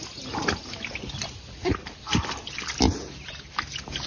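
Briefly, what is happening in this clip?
Piglets rooting with their snouts in a muddy puddle: a few short, soft grunts and wet snuffling and splashing sounds, faint.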